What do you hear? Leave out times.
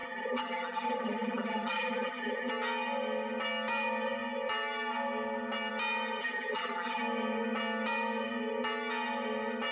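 Two swinging bronze church bells, Petr of about 450 kg and Pavel of about 380 kg, rung together.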